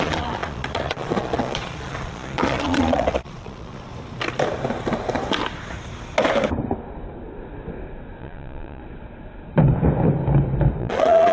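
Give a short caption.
Skateboard wheels rolling on concrete, broken by many sharp cracks of the tail popping and the board slapping down on landings.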